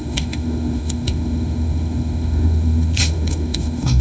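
Small plastic clicks from handling a toy doll bike while its plastic kickstand is fitted: a few faint ticks, then one sharp click a little after three seconds in.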